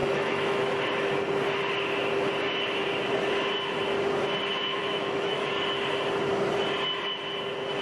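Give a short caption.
CNC router spindle running with a steady high whine as the bit cuts MDF, over a dense rush of cutting and extraction noise. Higher tones switch on and off as the machine moves between cuts.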